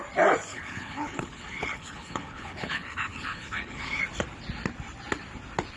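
A young Cane Corso barks loudly just after the start, then gives a few fainter short calls while a run of sharp snaps comes about every half second.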